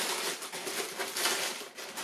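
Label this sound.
tissue paper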